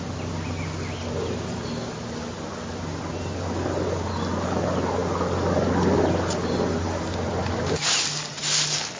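A steady low hum with faint outdoor background. About eight seconds in it gives way to a plastic push broom's bristles scraping across loose gravel in a few quick, close strokes.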